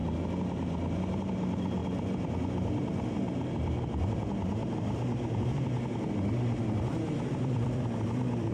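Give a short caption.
Several 125cc two-stroke shifter kart engines running at idle and being blipped, their pitches rising and falling over one another above a steady idle drone.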